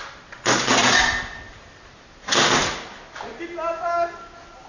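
Airsoft guns firing: a single sharp crack, then a quick string of shots, then a shorter burst of two or three. A person's voice calls out briefly near the end.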